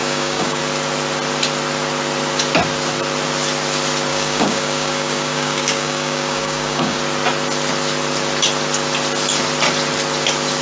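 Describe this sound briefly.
Steady electrical hum, with scattered faint clicks and taps from people pumping hand sanitiser and rubbing their hands together.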